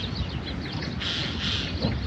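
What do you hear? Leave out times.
Birds calling in the background.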